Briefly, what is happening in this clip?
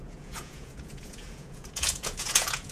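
A stack of Panini Spectra trading cards being handled and flipped through by hand, giving rustling and crinkling bursts.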